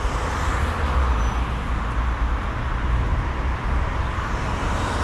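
Steady low rumble with a hiss over it, like road traffic.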